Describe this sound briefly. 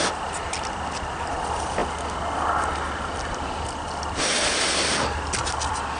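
Scraping and rustling of fingers picking into a dry chaga fungus lump, with small scratchy clicks and three hissing bursts of noise.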